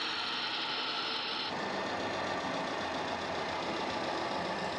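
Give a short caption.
Radio-controlled scale model trucks and cars running, with a steady electric-drive whine and droning engine sounds from their sound modules over hall background noise. The sound changes abruptly several times as the picture cuts between models.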